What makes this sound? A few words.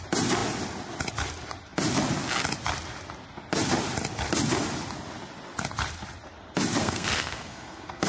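firework cake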